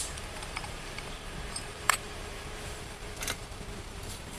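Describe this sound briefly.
A few sharp metallic clicks and taps as small parts of a disassembled overhead fishing reel are handled and set down in a steel parts tray.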